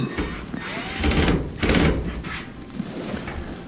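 Cordless drill driver briefly running to tighten a small Phillips screw into a dryer's sheet-metal front panel, in two short runs.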